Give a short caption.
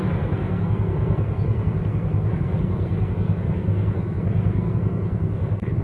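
Honda EX5 underbone motorcycle's small single-cylinder four-stroke engine running hard under load as it struggles for grip up a slippery mud hill.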